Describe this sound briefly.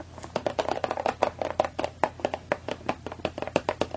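Long fingernails scratching and rubbing on a cardboard tea box.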